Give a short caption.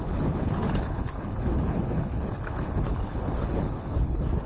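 Wind buffeting the microphone as a mountain bike rolls over a gravel and dirt track, with scattered sharp clicks and rattles from the tyres and bike.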